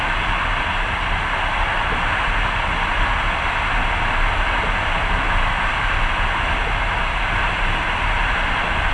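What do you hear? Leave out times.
Steady running noise of a moving passenger train, heard from inside the carriage.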